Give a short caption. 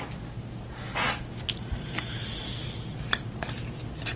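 Trading cards and their pack wrapper being handled by hand.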